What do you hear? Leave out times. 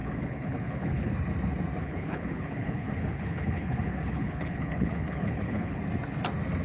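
Small boat's outboard motor running steadily, with a faint constant high whine over its low drone. A few sharp clicks or knocks cut through.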